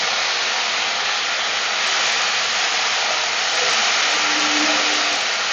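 Onion and tomato masala sizzling steadily as it fries in hot oil in a kadai.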